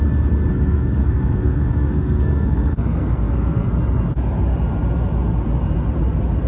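Passenger jet cabin noise: a loud, steady rumble of engines and rushing air heard from inside the plane, in short clips joined by abrupt cuts. About a second before the end it cuts to quieter road noise inside a moving car.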